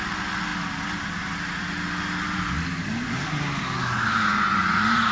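Off-road 4x4's engine revving under load in deep mud. Its pitch climbs about two and a half seconds in, then rises and falls, and it grows louder, with a higher whine joining about three and a half seconds in.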